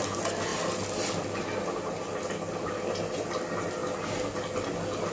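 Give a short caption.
Steady sizzling hiss of food cooking on a lit gas stove, with a few light clicks.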